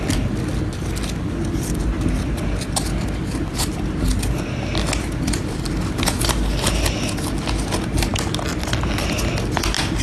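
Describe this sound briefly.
Origami paper being folded, creased and fitted together by hand.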